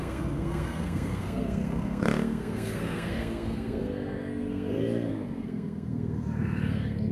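Road traffic passing close by: the engines of scooters and motorcycles and a diesel dump truck running together in a steady hum. About four and a half seconds in, one engine's pitch rises and falls, and there is a short knock a little earlier.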